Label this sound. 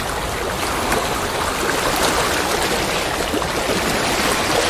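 stream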